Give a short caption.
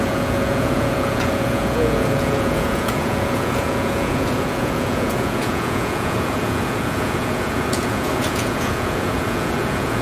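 Steady hiss and hum of cleanroom air handling.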